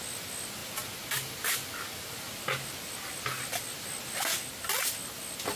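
A series of sharp, irregular snaps and clicks, about nine in all, the loudest about four and a half seconds in.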